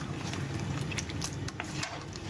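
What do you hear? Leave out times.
A spoon stirring chicken and green masala in a frying pan, clicking and scraping against the pan over steady sizzling.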